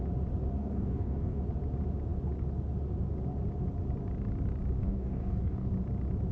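Steady low rumble of a car driving in city traffic, heard from inside the cabin: engine and road noise.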